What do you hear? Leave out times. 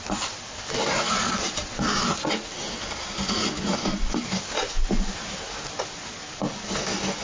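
Metal cake scraper and offset spatula smoothing whipped cream over a layered sponge cake: faint scraping and rubbing, broken by a few sharp clicks and taps of the metal on the cake board.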